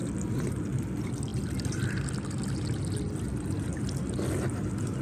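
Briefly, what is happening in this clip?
Water running from a chrome drinking tap, splashing onto a perforated steel drain grate and over a cupped hand, with a steady low rumble underneath.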